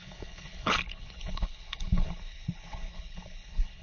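Underwater sound picked up by a submerged camera: a steady low, muffled rumble of water against the housing, with scattered knocks and clicks and one louder crackle about a second in.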